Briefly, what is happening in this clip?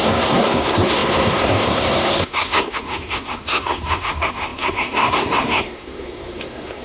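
A knife scraping the scales off a red fish.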